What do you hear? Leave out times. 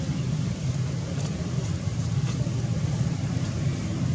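A steady low rumble of a motor vehicle's engine running nearby, unbroken throughout, with a few faint high ticks over it.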